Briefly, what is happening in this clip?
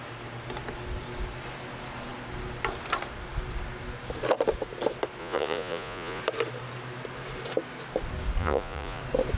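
Scattered metallic clicks and knocks as the lid of a gallon paint can is worked off and set aside.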